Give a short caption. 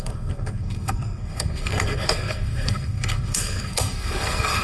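Small sharp plastic clicks and taps from gloved fingers working the map-light housings of a truck's plastic overhead console, trying to push the lights out from behind, over a steady low hum.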